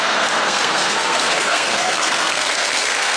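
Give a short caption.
Large theatre audience applauding after a punchline.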